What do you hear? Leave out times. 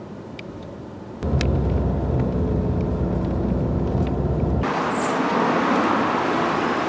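Road and engine rumble heard from inside a moving car, in short clips cut together.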